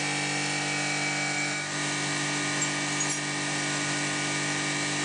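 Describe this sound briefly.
Small hydraulic pipe-jacking tunnel boring machine running steadily.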